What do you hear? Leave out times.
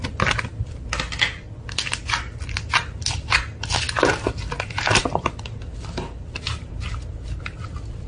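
Hands kneading and stretching slime, giving sticky pops and crackles in clusters.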